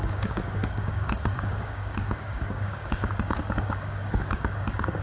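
Typing on a computer keyboard: irregular key clicks at an uneven pace, over a steady low hum.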